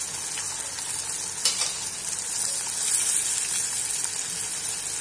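Ground masala paste with a little water sizzling steadily in a clay pot as a wooden spatula stirs it, with a light knock about one and a half seconds in.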